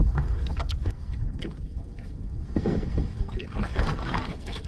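Sea water lapping and sloshing against a kayak's hull over a steady low rumble, with scattered small clicks and knocks as fishing tackle is handled.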